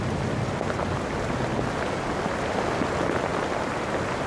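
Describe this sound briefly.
Rain falling.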